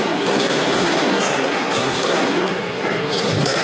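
A squash rally: the ball cracking off the rackets and walls several times, with sneakers squeaking in short high chirps on the wooden court floor.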